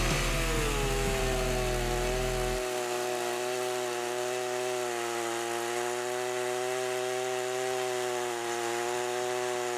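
Husqvarna 235 two-stroke chainsaw running at high revs and cutting through wood, its engine pitch wavering slightly under load. It stays running on its newly replaced carburetor.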